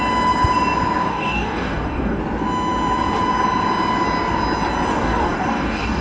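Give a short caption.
Tamiya Scania radio-controlled truck's sound unit.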